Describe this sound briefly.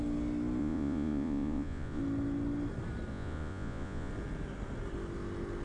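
KTM RC390's single-cylinder engine pulling hard under way, its pitch climbing through each gear and dropping back at the gear changes, several times over.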